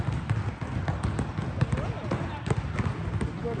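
Several basketballs being dribbled at once on a gym floor, sharp bounces coming quickly and unevenly as they overlap.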